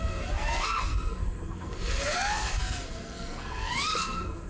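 FPV quadcopter motors whining up in pitch, twice, over a low rumble.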